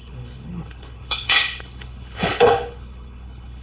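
Metal utensils clattering against a cooking pot and a plate: two short clatters about a second apart. A faint, steady high-pitched whine runs underneath.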